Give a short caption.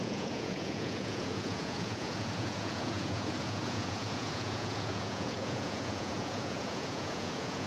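Fast forest stream rushing and splashing over rocks.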